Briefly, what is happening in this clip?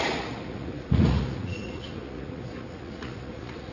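Indistinct talk among people by the squash court.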